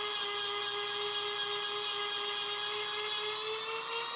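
Handheld EzzDoo rotary tool with a diamond bit grinding a chainsaw chain cutter whose tip is broken away, taking it back to a sharp edge. It makes a steady high whine over a grinding hiss, and the whine sags slightly in pitch under load through the middle, then rises again near the end.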